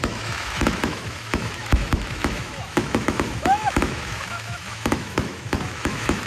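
Aerial fireworks going off in quick succession, two or three sharp bangs a second, over a steady crackling hiss from the bursting stars.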